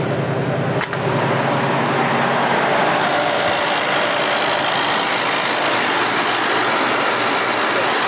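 Oldsmobile 307 V8 of a 1985 Buick Riviera idling just after a cold start, with one sharp knock about a second in. From about three seconds in the engine is heard up close, with a loud hissing buzz that comes from the carburetor.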